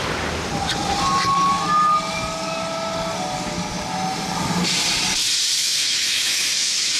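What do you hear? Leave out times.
Steam locomotives on the move: a few short faint whistle notes and two clicks.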